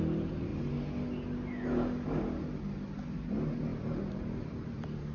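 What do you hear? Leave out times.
Tabby cat purring while being scratched under the chin.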